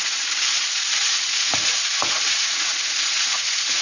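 Fried rice with chicken, egg, peas and bean sprouts sizzling in a frying pan, stirred with a wooden spatula, with a few scrapes of the spatula through the rice against the pan.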